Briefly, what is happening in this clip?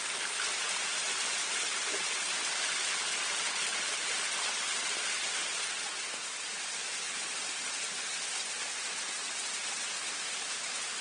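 Small waterfall spilling down a rock face.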